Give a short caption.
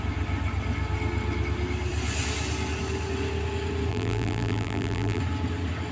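CSR-built diesel-electric locomotive 5119 hauling a train of loaded crude-oil tank wagons.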